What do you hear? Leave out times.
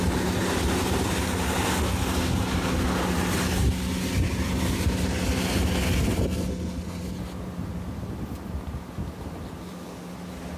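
Hydrovac truck's vacuum running at maximum power, its dig tube sucking up loose soil with no water: a steady hum under a rushing air noise.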